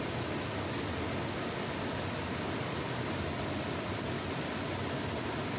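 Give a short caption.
Waterfall: water rushing and splashing over rocks in a steady, unbroken rush of noise.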